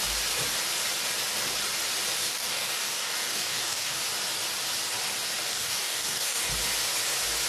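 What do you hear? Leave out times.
Bacon sizzling steadily in a frying pan, frying in its own fat with no oil.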